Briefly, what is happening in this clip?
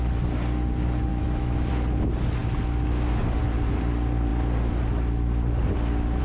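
A small motorboat's engine running at a steady speed, under the rush and splash of water along the hull and wind buffeting the microphone.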